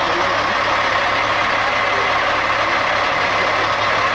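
Diesel engine of a large semi-truck running steadily as the truck pulls slowly in, with a steady low hum.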